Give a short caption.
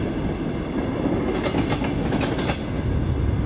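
Passenger train of coaches behind an electric locomotive passing close by: a steady rumble of steel wheels on rail, with repeated clicks as the wheels cross rail joints.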